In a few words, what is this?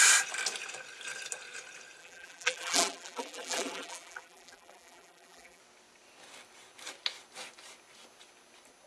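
water tap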